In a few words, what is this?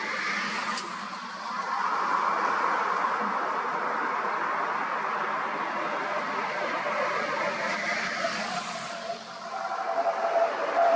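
car engine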